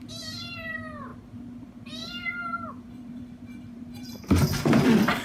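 Kitten meowing twice, each call about a second long and dropping in pitch at its end. This is followed near the end by a louder, noisy burst.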